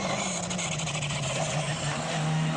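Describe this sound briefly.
Škoda Fabia R5 rally car's 1.6-litre turbocharged four-cylinder engine driven hard, its pitch climbing through the gears and dropping on lifts and braking. It comes as several separate passes, each breaking off abruptly into the next.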